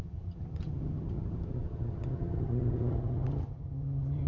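Alfa Romeo Giulietta QV's 1750 TBi turbocharged four-cylinder engine accelerating through a Supersprint exhaust, its note rising steadily. About three and a half seconds in it breaks off briefly at a gear change, then rises again.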